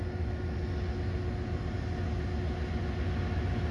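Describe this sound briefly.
BNSF GE diesel-electric freight locomotives running past, a deep engine drone that grows steadily louder as the lead units draw close, with faint whines gliding slowly in pitch.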